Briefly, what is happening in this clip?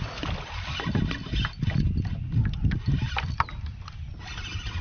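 Spinning reel being cranked in bursts with clicks, as a hooked catfish is reeled in on a bent rod toward the kayak.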